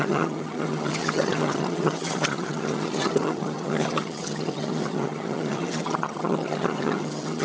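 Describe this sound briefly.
Kayak paddle strokes, the blades splashing and swishing through water matted with floating weeds, with irregular surges and small knocks.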